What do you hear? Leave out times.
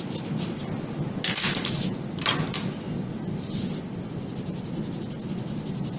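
Coloured pencil scratching on paper in steady shading strokes.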